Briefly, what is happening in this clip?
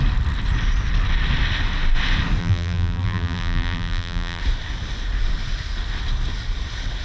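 Wind buffeting the camera microphone over water rushing and splashing along the hull of a Laser dinghy sailing hard in a 15–20 knot breeze.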